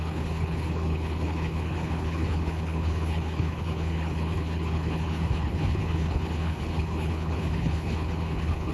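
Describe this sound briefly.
The engine powering a Foley Belsaw circular sawmill runs steadily, with the large circular blade spinning free between cuts. The drone holds an even pitch, with no loading or bogging from a cut.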